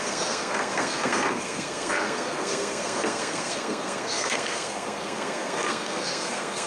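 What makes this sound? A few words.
truck cap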